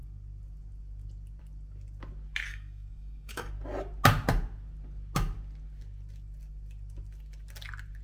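Raw eggs being cracked and separated by hand: a few sharp cracks and taps of eggshell, the loudest about four seconds in, with soft wet sounds of egg white slipping into a plastic tub.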